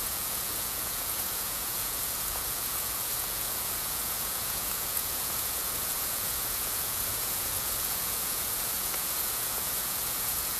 Soundscapes > Nature
Medium Rain 2 - July 2025
Definitely heavier than the last recording, but I wouldn't call this [i]heavy[/i] rain. Either way, still recorded with an iPhone XR.